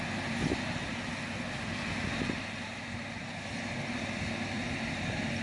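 Heavy diesel farm machinery running steadily, a low rumble.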